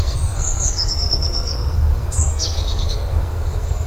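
Forest ambience with small songbirds calling: a quick run of about seven short high notes about a second in, and a falling high call just after two seconds, over a steady low rumble.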